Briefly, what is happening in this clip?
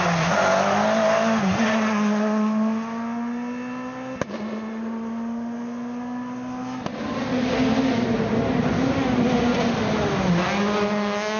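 Rally cars' two-litre four-cylinder S2000 engines revving hard as the cars pass at speed one after another, the engine note climbing and dropping again and again through gear changes and lifts.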